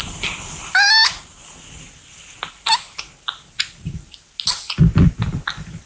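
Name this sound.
kitten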